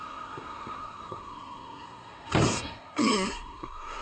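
An emergency siren wailing steadily, its pitch sliding down past the middle. About two and a half seconds in comes a sudden loud burst of noise, the loudest sound, followed by a short strained vocal sound.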